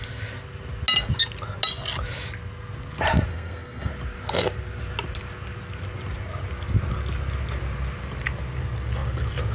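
Close-miked mukbang eating sounds: a metal spoon clinks against a glass bowl of noodle soup, with a short ring about half a second in, then a second click. Mouth noises from eating the noodles follow, with scattered small clicks.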